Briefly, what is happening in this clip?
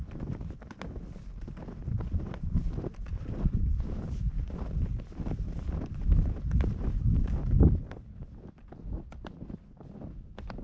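Snowshoe footsteps crunching and swishing through deep snow in an irregular walking rhythm.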